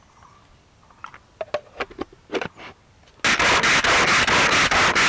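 Pull-cord hand chopper being pulled repeatedly, its spinning blades mincing banana-flower florets in the plastic bowl. After a few light clicks, a loud, fast, even rattle starts about two-thirds of the way in, at about five beats a second.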